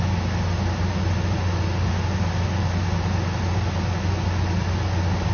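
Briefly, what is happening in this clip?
Steady low electrical hum with a faint hiss, even throughout, with no scratching, gnawing or other distinct sounds.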